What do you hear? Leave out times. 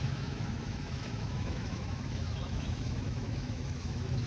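Steady low rumble throughout, with no distinct events standing out.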